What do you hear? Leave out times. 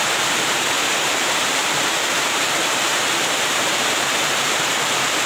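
Small waterfall cascading in thin streams down stepped rock, a steady even rush of water with its flow on the low side.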